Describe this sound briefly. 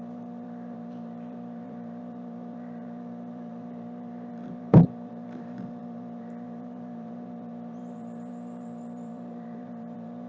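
A steady hum made of several unchanging tones.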